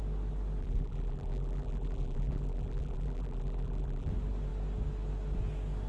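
Steady low hum of supermarket room tone with a few faint handling knocks, and a couple of sharp clicks near the end.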